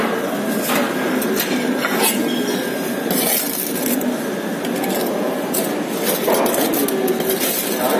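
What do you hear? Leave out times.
Cutlery and dishes clinking during a restaurant meal, with short sharp clinks throughout over a steady murmur of voices.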